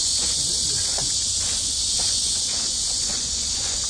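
Steady, dense high-pitched buzzing of a summer cicada chorus, with faint footsteps on a dirt path about twice a second.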